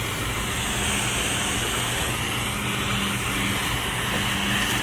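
Steady low hum and hiss of room noise, with one faint click just at the start.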